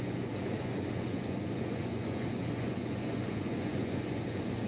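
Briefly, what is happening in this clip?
A de Havilland Mosquito's two Merlin V12 engines idling on the ground, propellers turning, with a steady, unchanging drone.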